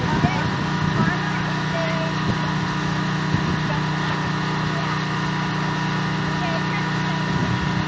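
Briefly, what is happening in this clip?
A steady motor drone with a constant low hum, under faint chatter of people.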